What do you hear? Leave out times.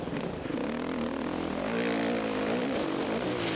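Motocross bike engine heard close from an onboard camera, revving up and dropping off again and again as the rider works through the track's straights and corners.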